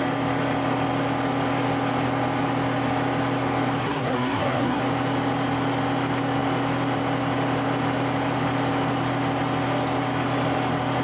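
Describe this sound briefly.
GM TDH-5303 transit bus's two-stroke Detroit Diesel engine running steadily, its drone holding one pitch with no revving up or down.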